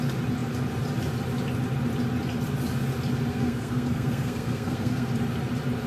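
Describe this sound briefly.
Battered fish frying in a pan of hot oil: a steady bubbling sizzle under a low, steady hum.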